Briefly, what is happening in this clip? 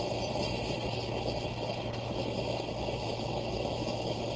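Miele built-in coffee machine frothing milk and dispensing it into a glass cup.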